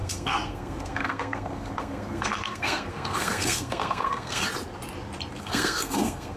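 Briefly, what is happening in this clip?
Metal spoon clinking and scraping against a plastic ladle and bowl, mixed with close-up eating sounds of soft pig brain and spicy broth being taken off the spoon, in irregular short bursts.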